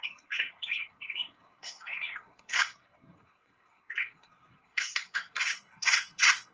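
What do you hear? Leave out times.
A pet budgerigar chattering.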